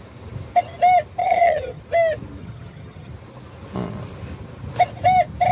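Spotted dove cooing in two phrases, one about a second in and one near the end. Each phrase is a run of short arched coos, with the third note drawn out and falling. There is a faint knock in between.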